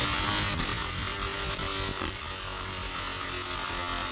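Die-cast toy trucks rolling along orange plastic track, picked up close by a track-level camera: a steady buzzing whir.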